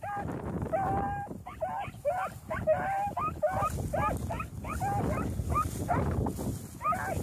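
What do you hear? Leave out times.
Beagles baying on a trail.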